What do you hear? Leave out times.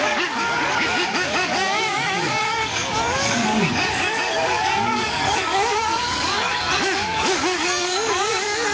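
Several 1/8-scale nitro RC off-road buggies and truggies racing, their small two-stroke glow engines revving up and down in overlapping, wavering high pitches.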